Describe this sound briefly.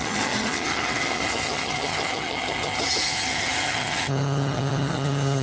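Electric bench buffer running steadily, its pink buffing wheel rubbing against a plastic car tail-light lens as the lens is polished.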